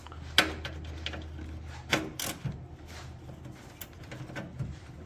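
Metal hand tools, a ratchet with a socket extension, clinking and knocking against a car's radiator support bracket: a few separate sharp clicks, the loudest about half a second in, over a steady low hum.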